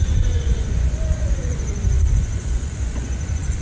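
Insects trilling steadily in a high, finely pulsing chorus, over an uneven low rumble of wind on the microphone.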